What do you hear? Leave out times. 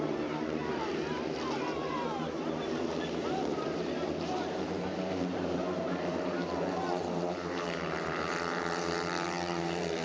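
Speedway motorcycles racing round a dirt oval, their single-cylinder engines wailing and repeatedly rising and falling in pitch as they pass, brake into the turns and drive out of them.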